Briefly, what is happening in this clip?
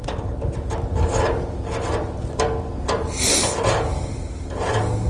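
Irregular rubbing, scraping and knocking as a fuel hose is handled and worked toward the bung hole of a steel drum, over a steady low hum.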